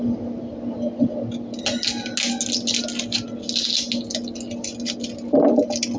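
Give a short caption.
Dishes being washed by hand in a kitchen sink: scattered clinks and knocks of dishes and utensils with bouts of scratchy scrubbing, over a steady low hum.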